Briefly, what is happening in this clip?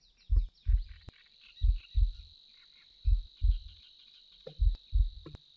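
A heartbeat: paired low lub-dub thumps that come gradually quicker.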